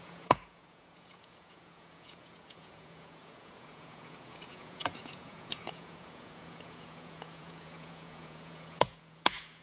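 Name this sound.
batoning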